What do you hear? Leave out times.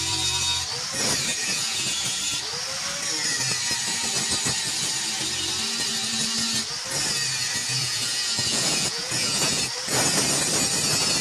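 A power grinder grinding a steel machete blade: a loud, harsh noise with a high whine that wavers up and down.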